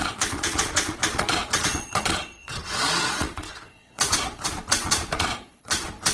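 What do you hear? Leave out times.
Zeta manual typewriter made by Zbrojovka Brno, typed on fast.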